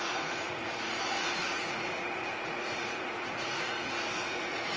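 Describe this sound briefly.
Wood lathe running with a turning tool cutting a spinning wooden spindle: a hiss of the cut that swells and eases several times as the tool engages and backs off, over the lathe's steady motor hum.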